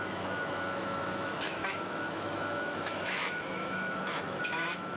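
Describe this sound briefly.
Construction-site noise in a large building shell: machinery running with a steady high whine, and repeated sharp metallic knocks and clanks.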